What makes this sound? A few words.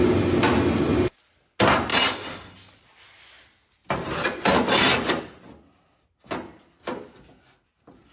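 hand tools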